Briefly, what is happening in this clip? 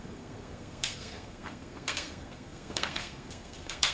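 Handling noise from a handheld camera.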